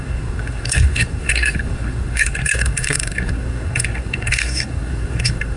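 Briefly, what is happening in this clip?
Light clicks, taps and small scrapes of fingers handling a Tomica die-cast toy truck, metal body with plastic parts, as it is turned over in the hands.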